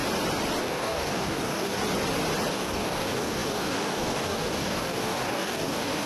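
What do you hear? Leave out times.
Flash floodwater from heavy rainfall rushing over a paved walkway in a steady, loud torrent.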